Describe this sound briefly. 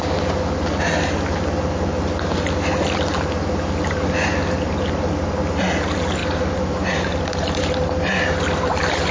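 Shallow water sloshing and splashing around a person wading and handling a captured crocodilian, with a person's breathing in short bursts, over a steady low hum.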